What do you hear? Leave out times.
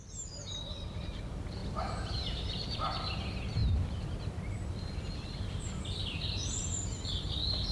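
Outdoor ambience of small birds chirping and singing, over a steady low rumble.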